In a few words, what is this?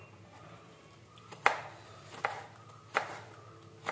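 knife chopping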